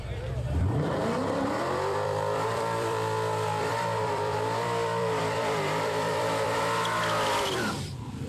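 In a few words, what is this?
car engine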